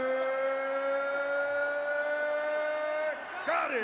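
A boxing ring announcer drawing out the winner's name in one long held call that rises slowly in pitch and ends a little past three seconds in with a falling slide.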